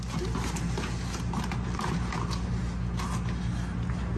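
Light, irregular taps and handling noises as the door's plastic water shield is pressed back into place, the clearest tap about two seconds in, over a steady low hum.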